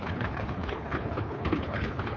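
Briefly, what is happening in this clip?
Aerial fireworks display: a continuous low rumble of bursts with many quick crackles and pops.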